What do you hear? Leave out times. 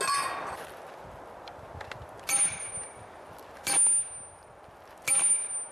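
Steel fence post sleeve being driven into hard ground.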